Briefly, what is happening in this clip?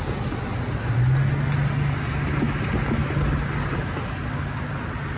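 Road traffic driving over a railroad grade crossing: a steady low engine and tyre rumble that swells as cars pass.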